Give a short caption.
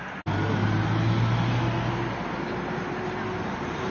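Road traffic noise.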